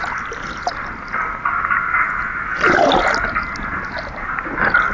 Antalgė, Lithuania, sculpture Aquarius
Open air sculpture park in Antalge village. There is a large exposition of metal sculptures and instaliations. Now you can visit and listen art. Recorded with hydrophones.
Utenos apskritis, Lietuva, 24 July